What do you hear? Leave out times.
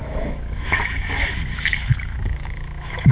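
Scuba diver's regulator breathing underwater: a hissing inhale.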